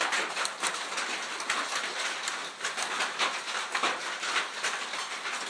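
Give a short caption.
Hail and rain pelting down: a dense, irregular clatter of many small hailstone impacts over a steady hiss of rain.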